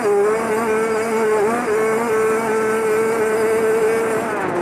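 Dirt bike engine running hard at high revs. The pitch dips and climbs again right at the start, holds high for about four seconds, then falls near the end.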